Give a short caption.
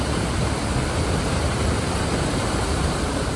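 Floodwater pouring over the washed-out edge of a sealed road and churning into the scour hole below.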